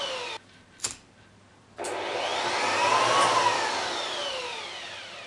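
Electric leaf blower on its lowest setting, faint and whirring, its whine falling before it cuts off abruptly under half a second in. A sharp click follows, then the blower whir comes back, its whine rising and then falling as it fades out, with another click near the end.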